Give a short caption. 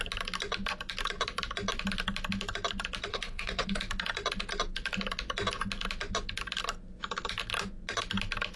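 Typing on an IDOBAO ID80 mechanical keyboard with Glorious Panda tactile switches and ABS doubleshot keycaps: a fast, steady stream of key clacks.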